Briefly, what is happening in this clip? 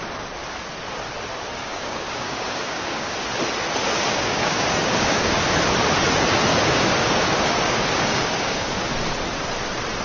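Ocean surf breaking and washing over a rocky shore, swelling and easing in waves.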